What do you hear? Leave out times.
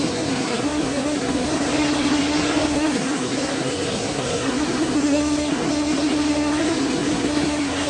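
Steady rushing air with a constant droning hum from a running blower, unchanging throughout.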